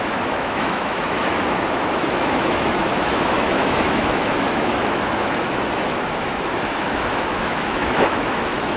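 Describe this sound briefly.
Sea waves breaking and washing on the shore: a steady rushing surf.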